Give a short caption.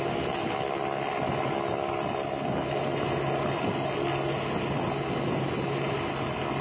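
Helicopter's rotor and engine running steadily, a loud continuous drone with a constant low hum.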